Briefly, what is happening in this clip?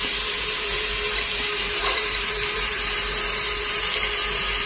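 Lego Technic great ball contraption switched on.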